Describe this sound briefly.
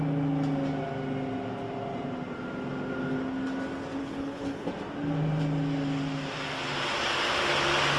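Electric trolleybus traction motor whining from on board, its pitch gliding up and down as the bus speeds up and slows.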